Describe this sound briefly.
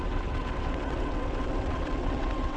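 Ariel Rider Grizzly e-bike riding on a wet road: a steady rumble of wind on the microphone and tyre hiss, with a steady electric motor whine over it.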